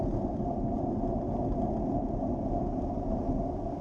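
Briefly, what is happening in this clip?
Steady wind rumble on the microphone of a moving rider, over the running engines of slow road traffic alongside.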